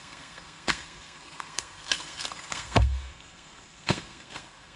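Machete chopping through forest undergrowth: sharp, irregular strikes of the blade on stems and brush, about ten in all, with a heavier low thud about halfway through.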